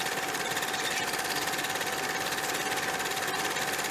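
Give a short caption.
A steady mechanical whirr: a constant hum with a hiss over it, unchanging in level.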